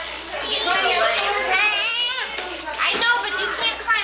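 Small children's voices, babbling and squealing, mixed with adults talking, with a long high, wavering child's cry or squeal about two seconds in.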